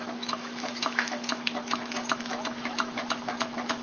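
Gamma Stirling engine's crankshaft and connecting rods turning, with a rhythmic metallic clicking that settles into about five clicks a second, over a steady low hum.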